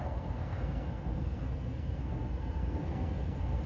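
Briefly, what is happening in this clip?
Running sound of Hokushin Kyuko train set 7055F on the move: a steady, loud rumble of wheels and motors on the rails, with a few sharp clicks now and then.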